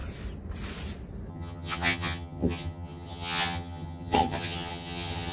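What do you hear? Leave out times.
Clumps of gritty, sand-like powder dropping into a plastic tub of muddy water with scattered splashes and plops.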